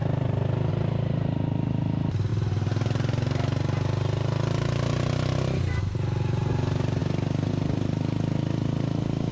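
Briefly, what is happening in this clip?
Motorcycle engine of a motorized tricycle running steadily, heard from the ride.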